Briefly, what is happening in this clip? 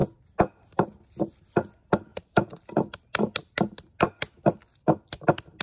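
Steady chopping on a wooden board.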